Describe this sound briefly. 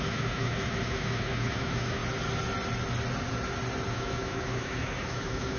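Steady hum of running machine-shop machinery, with a few constant pitched tones and no impacts or cutting sounds.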